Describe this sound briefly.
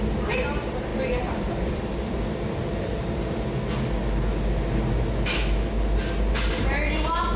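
Steady low hum of room noise, with faint voices talking briefly now and then and a few light knocks.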